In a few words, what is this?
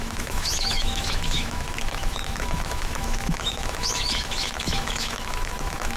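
birds and rain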